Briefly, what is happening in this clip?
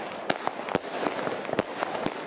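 Weco Black Ice multi-tube fireworks battery firing: a fast, unbroken stream of shots and crackling.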